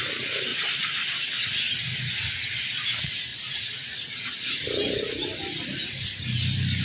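A flock of Asian glossy starlings (kuling) calling together in a tree, a steady mass of high-pitched twittering and chatter. A low rumble joins about four and a half seconds in.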